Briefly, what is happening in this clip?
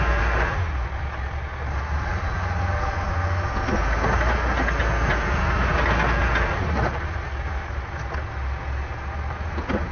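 John Deere 410B backhoe loader's diesel engine running as the machine drives and manoeuvres.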